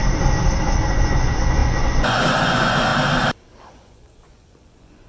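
Fire engine running at a night fire scene: a loud, steady noise with a deep rumble. About two seconds in it switches to a brighter steady hiss, which cuts off abruptly about three and a half seconds in, leaving only faint room tone.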